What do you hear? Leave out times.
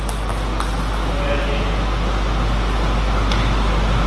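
A table tennis ball clicking off rackets and the table in short, irregular knocks, some in quick runs and some spaced out, over a steady low hum.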